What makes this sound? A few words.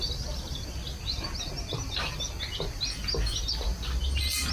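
rooster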